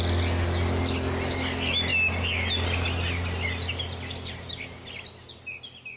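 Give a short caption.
Small birds chirping and twittering over a steady low hum.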